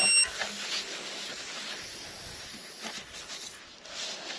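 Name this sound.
bicycle tyre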